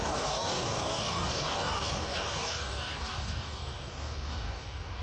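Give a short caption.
Jet airliner passing low on its landing approach, engines rumbling and whining.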